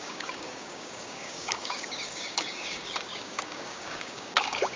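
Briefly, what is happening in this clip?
Outdoor ambience.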